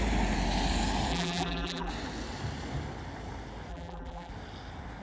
Sound effects > Vehicles
car sunny 14
A recording of a car passing by on Insinöörinkatu 41 in the Hervanta area of Tampere. It was collected on November 12th in the afternoon using iPhone 11. The weather was sunny and the ground was dry. The sound includes the car engine and the noise from the tires on the dry road.
engine, vehicle, car